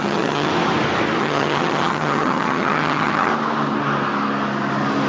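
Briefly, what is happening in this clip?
A heavy truck's engine running steadily close by, over the noise of road traffic.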